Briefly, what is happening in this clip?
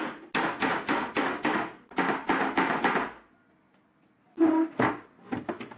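Claw hammer striking along the back panel of a wooden cabinet: a few spaced blows.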